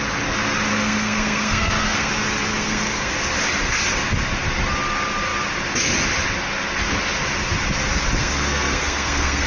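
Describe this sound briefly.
CNC vertical machining centre milling under flood coolant: a steady hum and hiss of the spindle, cutter and coolant spray.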